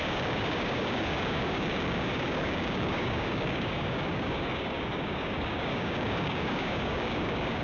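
Loud, steady wind rush buffeting the microphone of a small camera riding on a radio-controlled foam glider in flight, with no motor tone in it.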